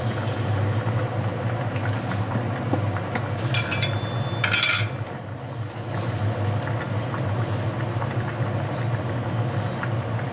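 A steady low hum, with two short bright metallic clinks about three and a half and four and a half seconds in.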